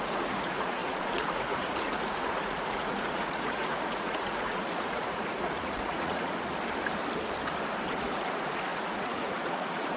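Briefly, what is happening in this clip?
Small high-mountain river running steadily, an even rush of flowing water.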